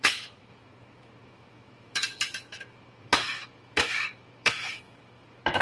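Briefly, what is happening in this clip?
Chef's knife and metal bench scraper knocking and scraping on a wooden end-grain cutting board while gathering diced onion: a string of separate knocks and clinks.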